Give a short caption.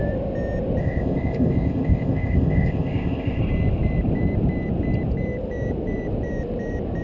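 Paragliding variometer giving its climb tone, a fast run of high beeps whose pitch drifts slowly down and up, as the glider rises in lift. Heavy wind rushing over the camera microphone is louder throughout.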